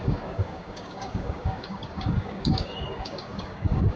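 Computer keyboard typing: a few scattered keystrokes and clicks, with louder key thumps near the middle and near the end.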